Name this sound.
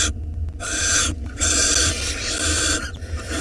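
barn owl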